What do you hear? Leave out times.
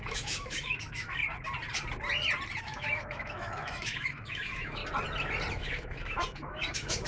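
A flock of budgerigars chattering and chirping continuously, a dense mix of warbles and quick sharp calls.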